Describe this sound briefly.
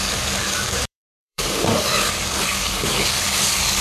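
Onion, tomato and spice-paste masala sizzling in hot oil in a non-stick kadai while it is fried down.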